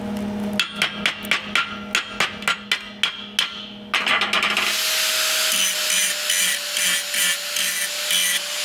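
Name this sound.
arc welder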